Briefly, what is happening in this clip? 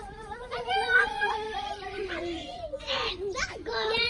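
Young children's voices at play: shouts and squeals.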